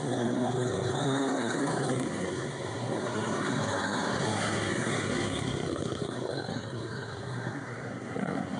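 Dirt bike engine running as the bike comes down a slope toward the listener, its revs rising and falling several times and growing louder overall as it nears.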